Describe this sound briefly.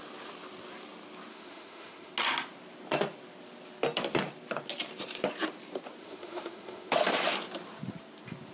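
Wooden spoon knocking and scraping against a nonstick frying pan of cooked stir-fry, with the pan itself clattering as it is handled, in irregular bursts of a few knocks at a time.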